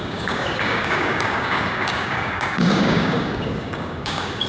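Table tennis ball clicking off bats and table in a rally, a few sharp ticks spaced well under a second apart. Nearly three seconds in comes one louder knock with a low thud.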